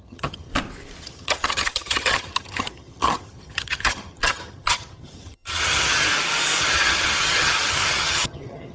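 Metal chisel picking and scraping at damaged fibreglass laminate and core of a boat hull: a quick, irregular run of sharp scrapes and clicks for about five seconds. After a cut, a steady hiss lasts about three seconds, then gives way to a low hum.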